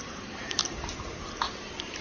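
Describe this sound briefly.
Close-miked chewing and biting of a soft pav bun, with wet mouth clicks and smacks scattered through.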